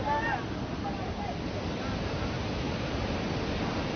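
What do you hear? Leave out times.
Steady rush of a waterfall and its stream in muddy flood.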